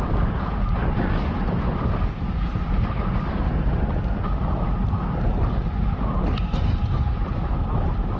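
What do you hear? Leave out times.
Steady, loud wind rumble buffeting the microphone of a camera riding along on a moving bicycle.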